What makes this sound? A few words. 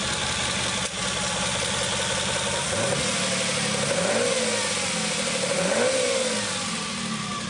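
car engine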